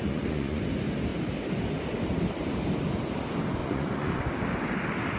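Rough ocean surf breaking and washing up the beach, a steady rushing noise, with wind buffeting the microphone. The hiss of the surf grows fuller near the end.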